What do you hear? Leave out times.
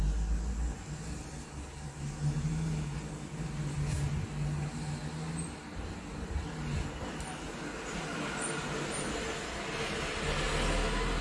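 Continuous low rumble of motor-vehicle traffic.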